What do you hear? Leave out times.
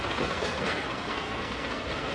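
A passenger train's coaches rolling past close by with a steady rumble and rattle of wheels on rail.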